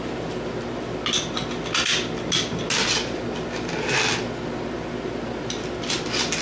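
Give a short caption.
Irregular metallic clinks and knocks as square aluminum tubing, a steel bow saw blade and cotter pins are handled and fitted together while assembling a takedown bow saw.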